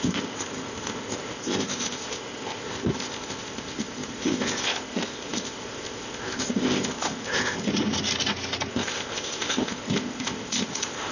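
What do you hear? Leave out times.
A flexible LED light strip and a 3D-printed ABS plastic lamp core being handled as the strip is wrapped around the core: irregular light clicks, taps and rustling, with a few sharper knocks of plastic on the wooden bench.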